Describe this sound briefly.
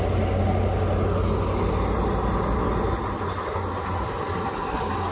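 Wheat threshing machine running steadily as bundles of cut wheat are fed in, separating grain from straw.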